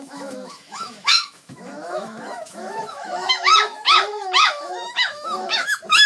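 Old English Sheepdog puppies yapping and whining, with one sharp high yap about a second in and a run of yaps at roughly two a second from about three and a half seconds in.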